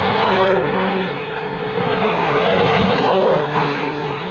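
V8 racing cars running at speed. The engine note drops sharply about half a second in and again past three seconds, then holds steady.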